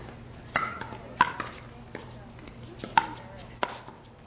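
Pickleball doubles rally: hard paddles popping against a hollow plastic pickleball, about five sharp, ringing pops at uneven intervals.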